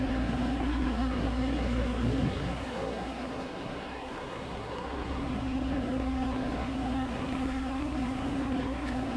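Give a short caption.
Hägglunds BvS 10 tracked articulated vehicle driving.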